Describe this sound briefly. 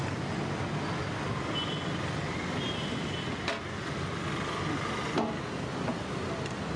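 Steady roadside traffic noise.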